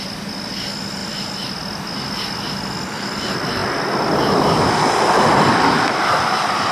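A car passing on the road, its tyre and engine noise swelling to a peak about four and a half seconds in and then fading as it drives away. Insects chirr steadily underneath.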